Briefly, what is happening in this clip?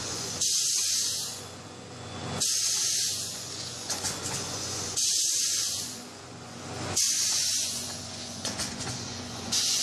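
Curled square paper baking cup forming machine running through its cycle.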